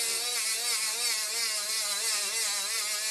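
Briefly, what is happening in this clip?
Milwaukee M12 right-angle die grinder set to about 15,000 rpm, grinding rust off the inside of a brake rotor hub with a 2-inch flap disc. The motor's pitch wavers up and down as it loads against the metal, over a steady gritty hiss from the abrasive; a lot louder at this speed.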